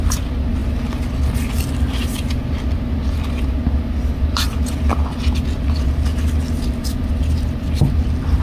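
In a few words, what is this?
trading cards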